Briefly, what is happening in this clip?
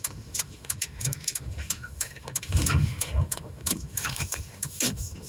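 A small car driving slowly over bumpy ground, heard from inside the cabin.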